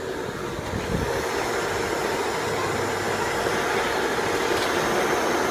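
ESPA centrifugal water pump running: a steady hum with one constant tone, a little louder from about half a second in.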